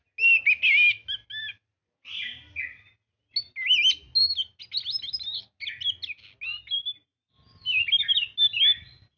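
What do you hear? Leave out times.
Anis macan thrush singing loudly in bursts of quick, varied twittering phrases separated by short pauses.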